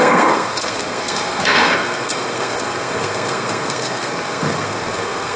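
Metal crucible tongs clinking: a sharp click with a short ring about one and a half seconds in, a lighter one just after, and a faint one later. A brief soft hiss comes first.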